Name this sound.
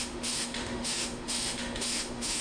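spray paint can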